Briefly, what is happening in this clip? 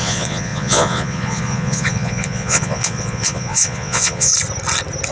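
Someone eating cooked snails by hand: irregular sharp clicks and wet smacks of snail shells and chewing close to the microphone, over a steady low hum.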